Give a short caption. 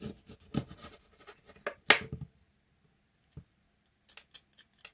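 Short knocks and clicks of a metal box grater being handled over a glass bowl and wooden board.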